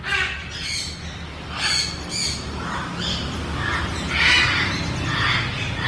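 Chinese hwamei calling: a series of short, harsh, scratchy notes, roughly one or two a second.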